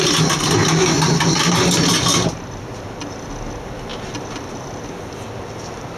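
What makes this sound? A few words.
foundation mill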